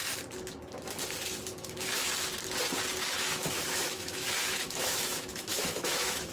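Rummaging through a box of jewelry: a run of irregular crinkling rustles as rings are searched for and handled.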